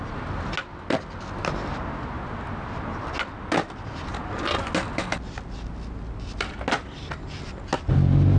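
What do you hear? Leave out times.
Skateboard wheels rolling on rough concrete with a low rumble that rises and falls, broken again and again by sharp wooden clacks of the tail popping and the deck and wheels slapping down as tricks are tried.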